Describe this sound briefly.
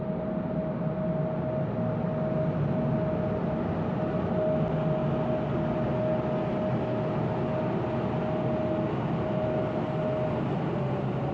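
ÖBB class 1144 electric locomotive with double-deck coaches approaching and running past.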